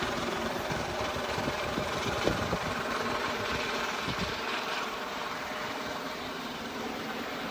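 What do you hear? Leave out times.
A steady engine drone holding several pitches.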